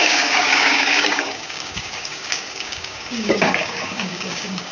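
Water poured into a large metal cooking pot over hot fat and whole spices, gushing steadily and then stopping about one and a half seconds in. A single sharp click comes a second later.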